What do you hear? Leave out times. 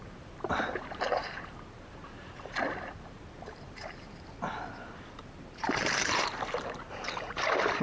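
A hooked trairão (giant wolf fish) thrashing and splashing at the water's surface beside a kayak as it is played in.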